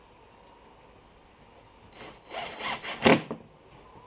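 Cordless drill driving a screw through a fire-hose hinge into a plastic cooler, run in a few short bursts starting about two seconds in, the last burst the loudest.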